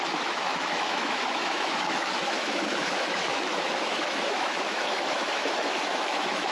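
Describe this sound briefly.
Mountain creek rushing over rocks in a steady rush of water.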